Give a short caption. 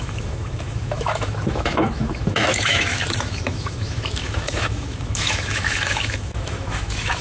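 Water sloshing and dripping in a pot of rice, in short irregular splashes with a few sharp clicks.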